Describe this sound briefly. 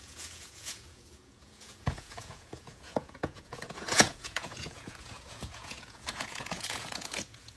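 Cellophane wrap torn off a cardboard trading-card blaster box, with a few sharp knocks as the box is opened and handled.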